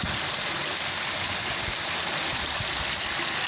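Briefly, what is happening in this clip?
Steady rushing hiss of outdoor background noise.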